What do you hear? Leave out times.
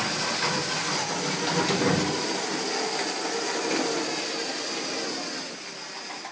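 1964 Märklin H0 Krokodil model locomotive running on the layout track after decades standing unused: its unlubricated drive runs with a steady mechanical running noise, a bit rough.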